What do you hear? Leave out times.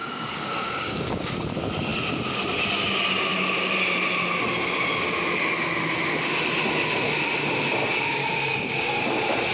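Green Yamanote Line electric commuter train pulling in and slowing to a stop: a whine that falls in pitch as it slows, with wheels clacking over the rails.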